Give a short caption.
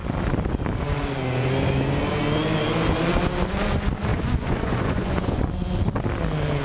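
DJI Phantom quadcopter's electric motors and propellers buzzing, heard through the on-board camera. The pitch dips and climbs back again and again as the motors change speed to steer, over a thin steady high whine.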